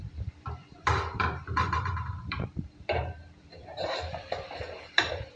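A metal spoon scraping and knocking inside an aluminium cooking pot as chopped vegetables are tipped in from a plate and stirred, in irregular clicks and scrapes.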